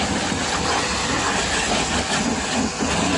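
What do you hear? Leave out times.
Hyundai HYB80 pressure washer running, its high-pressure jet hissing steadily as it sprays the car's wheels and body panels.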